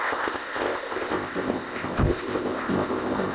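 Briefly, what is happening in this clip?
Wind rushing over the microphone on a moving motorcycle, a steady hiss with a few brief low buffeting thumps.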